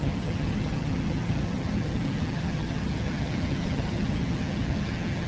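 Wind buffeting the microphone in a steady low rumble, over the continuous wash of breaking surf.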